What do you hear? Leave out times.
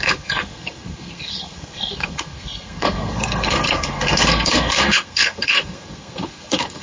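Metal clicks, clinks and rattles of a sheet-metal mailbox door and its cam lock being handled and worked on with locking pliers at the lock's nut during a lock replacement.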